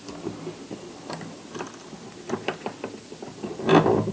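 Small clicks and taps of hand tools against a small LED circuit board held in a bench vise, then a short louder scrape about three and a half seconds in as a thin metal tool is pressed on the board.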